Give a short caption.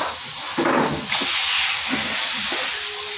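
Pork liver sizzling in oil in an aluminium wok while a metal spoon stirs and clinks against the pan.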